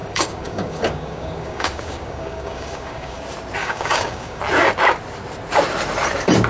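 A small fabric tool-bit case being handled and closed: a few light clicks of bits, a couple of short zipper-like rasps about halfway through, then a sharp knock near the end as the case is set down on a hard surface.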